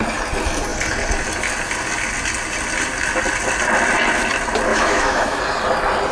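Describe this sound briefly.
A video's ambient soundtrack playing through a OnePlus 8 smartphone's speakers, a steady rushing haze with a few swells.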